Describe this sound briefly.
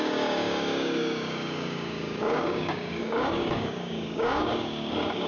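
A car engine revving as it approaches and speeds past, its pitch climbing.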